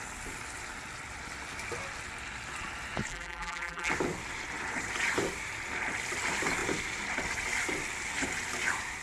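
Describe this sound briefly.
Raw meat pieces frying in hot oil in a steel karahi, a steady sizzle, with a metal spatula scraping and clanking against the pan as the meat is stirred.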